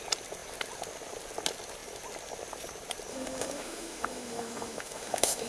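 A metal spoon stirring thick pumpkin porridge in a metal pot, faint, with scattered light clinks and scrapes against the pot. A faint voice sounds briefly around the middle.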